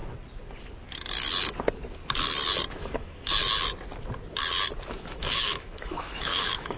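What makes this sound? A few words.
fishing reel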